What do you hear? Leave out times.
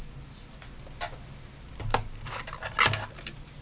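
A stack of Donruss basketball cards being thumbed through by hand: scattered soft clicks and slides of card stock against card.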